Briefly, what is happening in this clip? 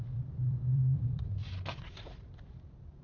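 Pages of a hardcover photobook being turned by hand.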